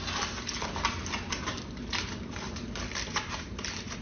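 Aluminium foil crinkling in quick, irregular crackles as it is peeled off a slab of chilled fudge.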